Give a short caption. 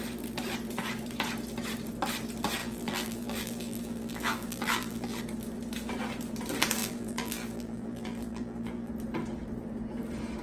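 Metal spatulas scraping and clacking on the steel top of a Blackstone electric griddle as it is scraped clean of food leftovers, with light sizzling from the hot surface.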